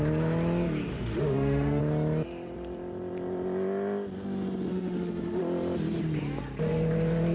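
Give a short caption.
Honda CB750 cafe racer's four-cylinder engine with modified carburetors and mufflers, revving up under way.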